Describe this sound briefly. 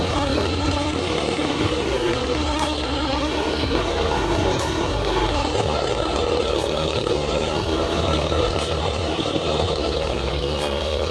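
Backpack power sprayer's small engine running steadily at a constant speed, driving the pump while the wand sprays water over the rice. Its sprocket spring has been swapped for a Honda motorcycle drum-brake shoe spring, for a stronger spray and lower fuel use.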